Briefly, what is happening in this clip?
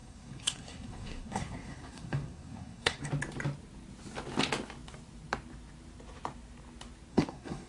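Irregular sharp clicks and taps from hands fidgeting with small objects.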